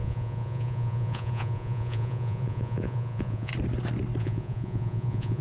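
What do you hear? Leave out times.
A steady low mechanical hum.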